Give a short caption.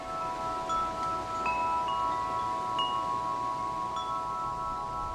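Tubular wind chime ringing: several overlapping tones that hang on and slowly fade.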